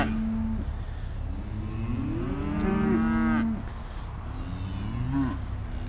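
Beef cattle mooing in long, drawn-out calls: one trailing off in the first second, a longer one from about two seconds in, and a fainter one near the end, over a steady low rumble.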